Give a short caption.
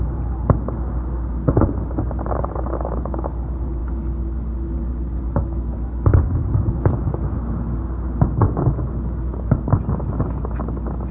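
Aerial fireworks shells bursting in quick, irregular succession: dozens of sharp bangs, some in louder clusters, over a steady low rumble.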